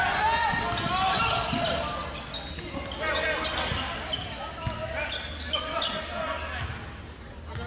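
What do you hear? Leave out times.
Live basketball game sound in a large gym: the ball dribbling on the hardwood court under overlapping voices from the crowd and benches.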